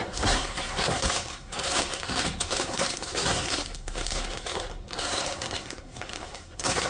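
Plastic parcel packaging being opened by hand, crinkling irregularly as it is pulled and handled.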